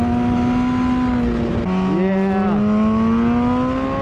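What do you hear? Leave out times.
2016 BMW S1000RR's inline-four engine running at part throttle on a cool-down lap after a flying lap.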